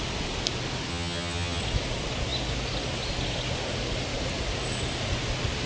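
Forest ambience: a steady rustle of leaves in the wind, with a small bird giving a short, thin, high call that falls slightly. The call comes twice, about one and a half seconds in and again near five seconds, with faint chirps between.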